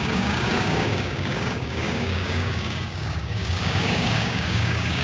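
V8 engines of demolition derby cars running: a loud, steady low rumble with a rushing hiss above it.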